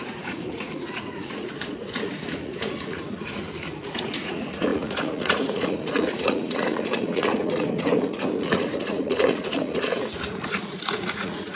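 Cow being milked by hand: rhythmic spurts of milk squirting into a green plastic bucket, one short hiss per squeeze, getting louder from about five seconds in.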